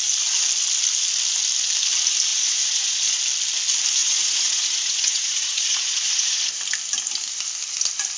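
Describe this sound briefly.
Raw chicken koftas frying in hot oil in a pan.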